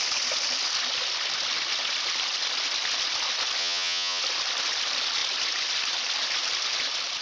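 Small moorland stream rushing and splashing steadily over mossy rocks, loud and close; it fades out near the end.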